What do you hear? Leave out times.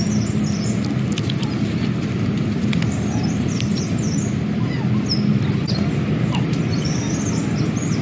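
Outdoor background ambience: birds chirping, with children playing in the distance.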